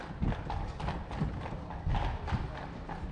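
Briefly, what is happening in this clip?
Horse-drawn carriage: the horse's hooves clip-clopping in a steady rhythm on cobblestones, over a low steady rumble.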